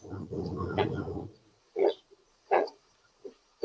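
A faint, distorted human voice over a video-call connection: a low, buzzy sound for about a second and a half, then three short syllables.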